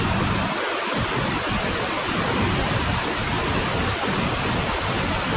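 Steady rushing of falling water from waterfalls and cascades.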